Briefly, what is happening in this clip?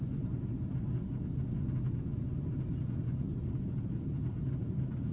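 Steady cabin drone of an Airbus A330 airliner in flight, heard from a window seat: engine noise and rushing air, even and unchanging, with a strong low hum.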